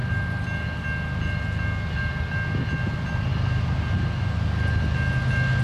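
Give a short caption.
Approaching Canadian National oil train led by GE diesel locomotives: the lead unit's air horn sounds a held multi-note chord with short breaks, over the low rumble of the engines, which grows slowly louder.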